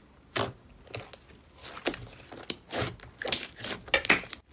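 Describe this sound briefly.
Glossy slime being pressed and kneaded by hand.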